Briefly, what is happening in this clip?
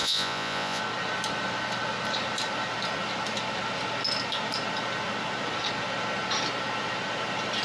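Scattered light metallic clicks and taps as a slide hammer bearing puller is handled and its jaws are set into a finish mower spindle housing held in a vise, with no hammer blows yet. A steady shop hum runs underneath.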